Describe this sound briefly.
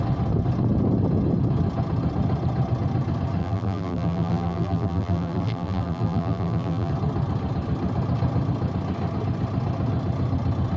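Small fishing boat's engine running steadily at low speed, an even hum with no change in pitch, as the boat moves slowly while its gillnet is set.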